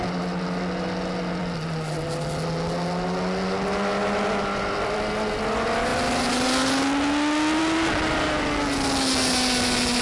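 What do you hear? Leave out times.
Sport motorcycle engine heard from onboard at racing speed, with rushing wind noise.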